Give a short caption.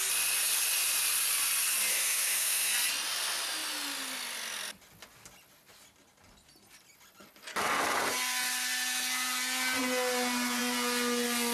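Handheld electric power saw cutting plywood deck panel in two runs.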